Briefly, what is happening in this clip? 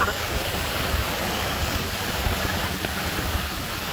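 Steady rush of a creek waterfall cascading over rocks.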